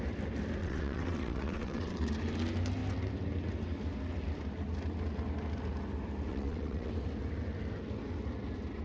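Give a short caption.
A field of Tour Modified race cars' V8 engines running together at pace speed behind the pace car, a loud steady rumble.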